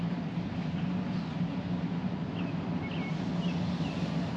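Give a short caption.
Birds chirping a few short times over a steady low outdoor hum.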